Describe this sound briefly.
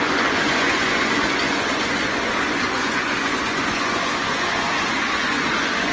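O gauge model train, a Penn Central GG1 locomotive with Amtrak passenger cars, running on the track.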